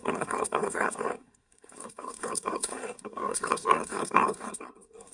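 Stone roller of a sil-batta grinding boiled roti into a wet paste on the stone slab: rapid gritty scraping of stone on stone, pausing briefly twice.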